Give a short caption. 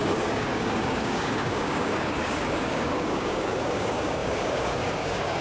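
Jet noise from a Boeing 737-800 airliner's CFM56-7B engines on final approach, flying low past: a loud, steady rumble with a faint high whine.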